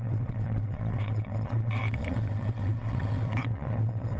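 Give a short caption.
Loud, steady low rumble of wind and road vibration picked up by a handlebar-mounted GoPro Hero 2 on a bicycle riding over wet pavement.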